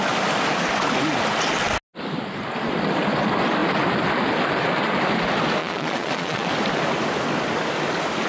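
Steady rushing of a rocky mountain stream, water pouring over stones and rock ledges. The sound drops out completely for a split second about two seconds in, then the flow carries on.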